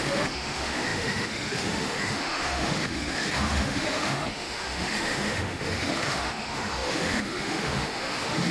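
1/16-scale RC toy cars running fast across a wooden floor: electric motors whining over the rush of the wheels, changing every second or so, then cutting off abruptly near the end.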